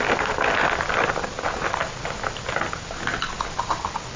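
Foil potato chip packet crinkling in soft, irregular crackles as it is handled and then laid on the table.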